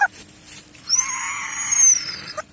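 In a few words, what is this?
dog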